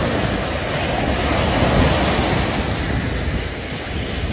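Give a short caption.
Small waves breaking and washing up a sandy beach, with wind rumbling on the microphone.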